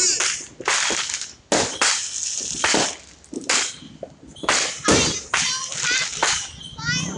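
Fireworks going off: a rapid, irregular string of a dozen or more sharp bangs and cracks.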